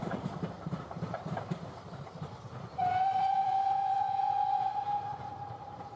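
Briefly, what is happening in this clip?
Steam train running.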